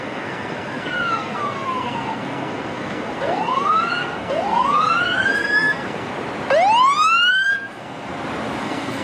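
Fire department truck's siren: a falling wail, then three quick rising whoops, the last the loudest, before it cuts off abruptly, leaving the truck's engine and passing traffic.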